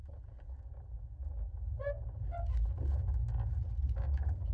bunker tv antenna, Torun Poland
contact mic recording of an old tv antenna on top of a bunker